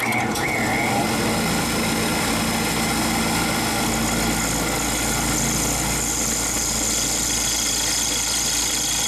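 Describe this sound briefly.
Milling machine switched on and running.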